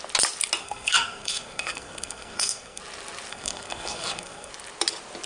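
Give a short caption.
A metal fork and tongs clink and scrape against the ceramic crock of a slow cooker while shredding cooked chicken in broth.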